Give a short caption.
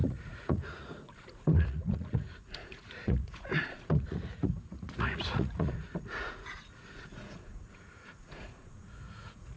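Irregular knocks and thumps on a plastic fishing kayak and water splashing beside it as a large chain pickerel is played on a rod and reel.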